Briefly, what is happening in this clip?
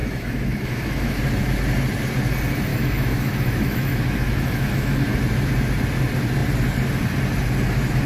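Slow city traffic heard from inside a car's cabin: a steady low engine hum from the car and the double-decker bus just ahead, with a few brief louder moments.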